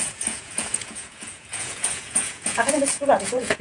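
Rice grains poured from one bamboo winnowing tray onto another, a light crackling patter of grains landing on the woven bamboo. A voice is heard briefly near the end.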